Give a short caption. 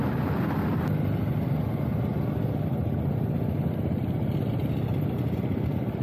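Motorcycle on the move: engine running under steady wind noise.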